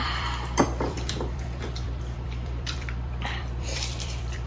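People chewing and biting into fried chicken, soft mouth and eating noises with scattered small clicks and one sharper click about a second in, over a steady low hum.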